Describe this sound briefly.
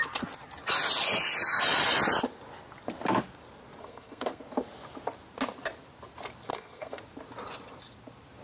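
Hand tools and metal engine parts clicking and knocking as a cover is taken off a golf cart's Robin 350cc engine.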